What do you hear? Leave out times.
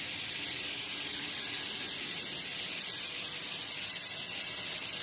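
Black masterbatch pelletizing line running, with its water ring pelletizer and drive motor: a steady hiss of machinery, water and air, with a constant hum.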